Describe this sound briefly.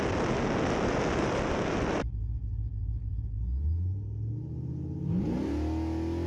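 Supercharged, cammed 5.7 Hemi V8 of a 2011 Ram 1500 R/T at full throttle on a drag-strip pass, buried in heavy wind rush on an outside-mounted microphone.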